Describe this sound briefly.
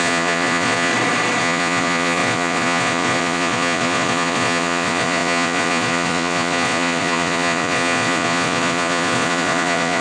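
Matsuura MC-600V vertical machining center running under power: a steady mechanical hum with several high tones held throughout, and a few faint clicks.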